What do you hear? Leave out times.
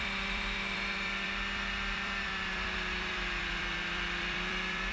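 Rotax engine of a powered parachute running at steady cruise power in flight, its pitch drifting gently down and back up a couple of times, with a low rumble of wind on the microphone.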